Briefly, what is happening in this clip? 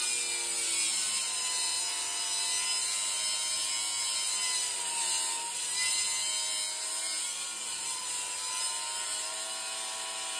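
Angle grinder with a small cut-off blade cutting into the metal shell of a small compressor. The motor's whine dips and recovers as the blade is loaded, over a constant grinding hiss.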